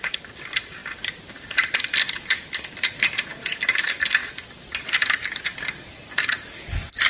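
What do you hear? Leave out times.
Light plastic clicks and rattles from a small ball-head mount being handled and screwed onto the threaded stud of an LED ring light, in quick irregular runs.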